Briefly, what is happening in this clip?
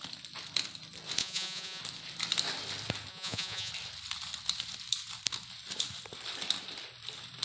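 Plastic wrapping and packing tape on a parcel crinkling and tearing as it is cut open, with many sharp little clicks.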